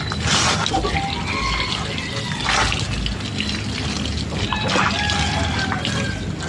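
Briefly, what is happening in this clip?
Water from a garden hose trickling and splashing over a motorcycle as it is wiped down by hand.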